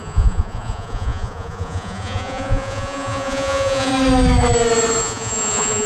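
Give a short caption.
Twin electric brushless motors and propellers of an RC flying wing (Turnigy 2826 2200 kV motors on a Ritewing Nano Drak 28) whining as it flies around overhead, the pitch sliding up and down with throttle and passes.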